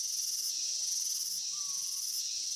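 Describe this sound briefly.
Cicada calling loudly.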